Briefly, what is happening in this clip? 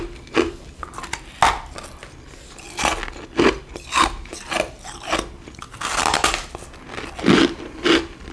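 Close-up bites and chewing of chunks of humidifier freezer frost.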